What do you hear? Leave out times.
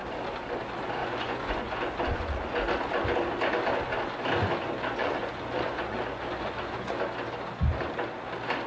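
Steady rain falling on window glass: an even hiss with many small drop ticks.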